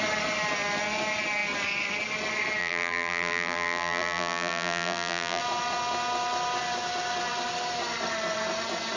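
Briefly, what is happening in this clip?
Electric motorcycle doing a burnout.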